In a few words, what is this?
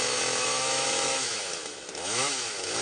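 chainsaw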